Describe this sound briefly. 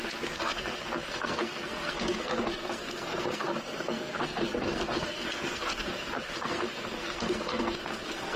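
Mountain bike descending a loose, rocky volcanic trail: tyres grinding over gravel and rock, with constant sharp knocks and rattles from the bike.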